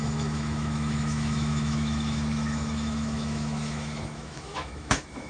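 Condura inverter upright freezer running with a steady low hum, which fades about four seconds in, followed by a single sharp knock a little later.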